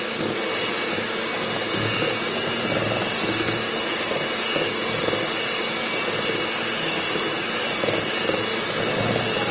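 Electric hand mixer running steadily at speed, its beaters whisking cupcake batter in a bowl.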